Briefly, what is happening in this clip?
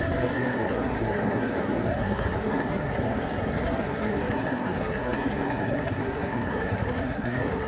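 Class 33 diesel locomotive's Sulzer engine running steadily as it slowly shunts a rake of steam locomotives, their wheels rolling over the rails.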